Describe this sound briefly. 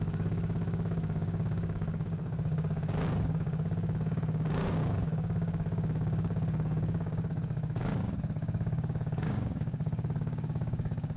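Vespa Primavera scooter engine running through a freshly fitted VRX aftermarket dual exhaust, on its first run after installation.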